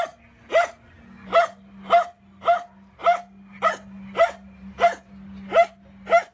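Four-month-old puppy barking repeatedly: about eleven short, high-pitched barks in a steady rhythm, a little under two a second.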